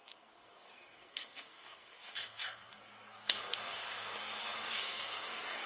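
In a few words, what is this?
gas torch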